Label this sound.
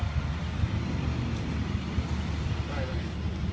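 rumble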